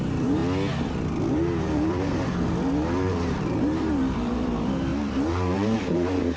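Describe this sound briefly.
Beta 200RR two-stroke enduro engine revving up and down over and over, the throttle opened and closed in quick bursts as the bike picks its way over tight, low-traction rocky ground.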